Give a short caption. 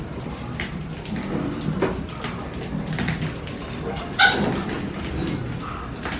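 Mice scrambling over a wire fan-guard lid and plastic bucket: faint scratching and clicking of claws.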